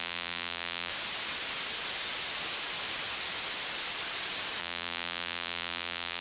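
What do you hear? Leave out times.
Steady static hiss, even and unchanging throughout, strongest in the high frequencies, with no other sound standing out.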